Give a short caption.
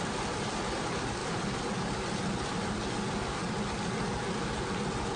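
A fishing trawler's engine and hydraulic deck machinery running with a steady drone and hum while a full cod-end of redfish is hoisted over the fish hatch.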